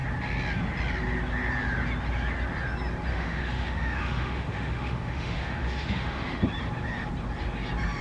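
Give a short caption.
A large flock of waterbirds calling continuously, many overlapping calls at once.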